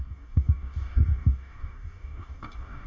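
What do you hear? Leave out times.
Action camera on an airsoft player being jostled while moving: heavy low rumble of handling and footfalls, with many sharp clicks and cracks of airsoft guns firing and gear knocking.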